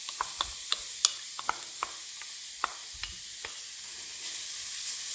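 Chopped red onion sizzling in a hot, dry non-stick frying pan, with a scatter of sharp ticks and crackles through the first few seconds, then stirred with a wooden spatula.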